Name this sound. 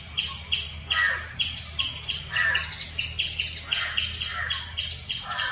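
squirrel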